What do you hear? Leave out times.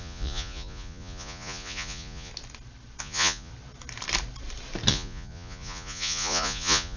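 A foil trading-card pack being torn open and its wrapper crinkled: faint crackling.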